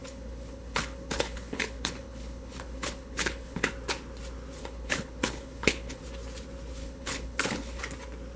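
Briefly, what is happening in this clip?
A deck of tarot cards being shuffled in the hands.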